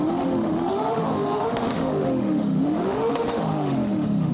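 Twin-turbo 408 stroker V8 of a 1969 Camaro revved twice through a NASCAR-style flat side exhaust, heard from inside the car. Each rev rises in pitch and falls back, with a few sharp cracks near the top of the second. The turbos are barely heard.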